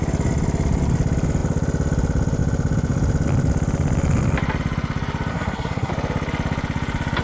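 Honda C90's single-cylinder four-stroke engine running at low, steady revs, with a few faint knocks in the second half.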